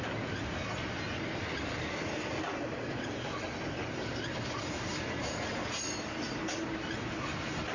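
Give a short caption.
Double-stack intermodal well cars of a Union Pacific freight train rolling past close by: a steady rumble of steel wheels on rail with repeated clicking as the wheels cross the rail joints.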